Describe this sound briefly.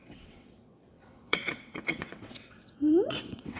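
Metal fork and spoon clinking and scraping against a plate, with chewing, in scattered bursts. A brief rising squeak.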